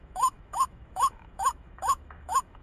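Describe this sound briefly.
White-breasted waterhen calling.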